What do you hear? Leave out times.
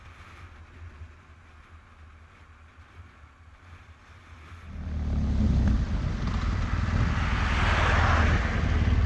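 Onboard sound of a BMW adventure motorcycle riding in traffic: engine and wind rush.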